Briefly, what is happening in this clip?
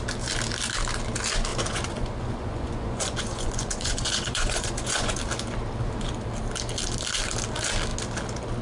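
Trading card packs being torn open and their wrappers crinkled and handled.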